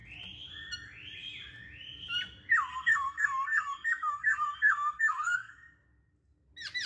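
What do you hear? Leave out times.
Black-throated laughingthrush singing loudly: varied phrases of rapid repeated whistled notes and upward slurs, several in a row, broken by short pauses.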